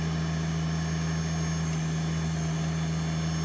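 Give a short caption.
LS MT1-series compact tractor's diesel engine running at a steady speed while its backhoe digs.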